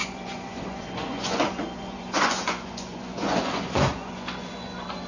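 Soft handling noises as items are moved about a kitchen counter, with one sharp knock about three and a half seconds in.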